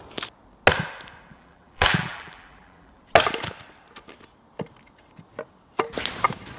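An axe splitting firewood on a wooden chopping block, the log stuck on the axe head and both brought down onto the block: three sharp chops about a second apart, each with a short fading tail. A few lighter knocks follow near the end.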